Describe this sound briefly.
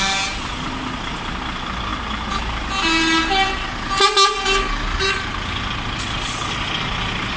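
Lorries in a slow convoy drive past one after another with their diesel engines running. Their air horns sound again and again.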